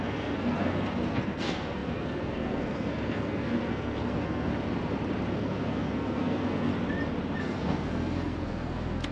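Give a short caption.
2001 Peterbilt 379 semi with a Cat C15 diesel running down the road: steady engine and road noise.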